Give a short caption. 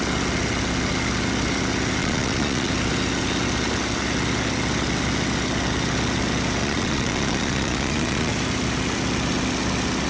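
Boeing Stearman biplane's radial engine running steadily in flight, heard from the open cockpit under a rush of wind and propeller blast.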